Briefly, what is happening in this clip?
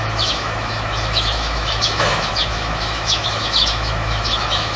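Swallows twittering at the nest.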